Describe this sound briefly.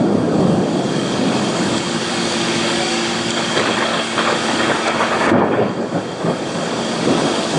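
Thunderstorm.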